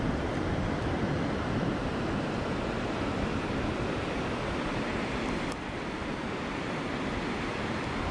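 Steady rushing noise of wind and water on an open fjord, with irregular low buffeting on the microphone; it drops slightly about five and a half seconds in.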